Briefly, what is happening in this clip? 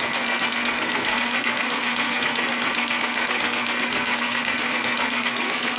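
Metal lathe running steadily under power while turning down a piece of rod held in an R8 collet.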